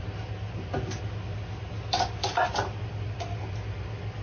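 Glass jars with metal lids being shifted and set down on a wooden shelf: a few light clinks and knocks, then a quick cluster of them about two seconds in, the loudest in the middle of that cluster. A low steady hum sits underneath.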